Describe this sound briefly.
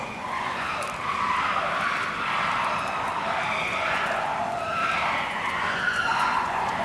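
Chimpanzees calling loudly and without a break: overlapping high-pitched calls from an agitated group.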